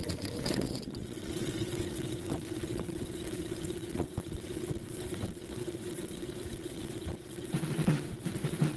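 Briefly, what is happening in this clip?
Tecnam ultralight aircraft's piston engine and propeller running on the ground.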